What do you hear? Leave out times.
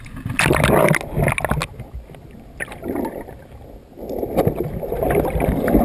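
Water sloshing and splashing around a waterproof camera housing held at the surface, in irregular surges with quieter gurgling stretches between and a few sharp clicks.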